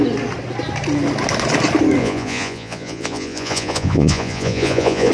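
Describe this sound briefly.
Racing pigeons cooing, many low rolling coos overlapping one another.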